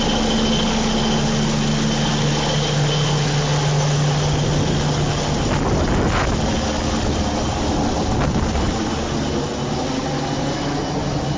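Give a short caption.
MBB Bo 105 helicopter with twin Allison 250-C20B turboshafts lifting off and climbing away.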